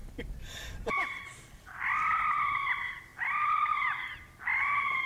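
An animal squealing in a run of four long, high-pitched calls, each held at a steady pitch for about a second; the first is short and faint, the next three loud.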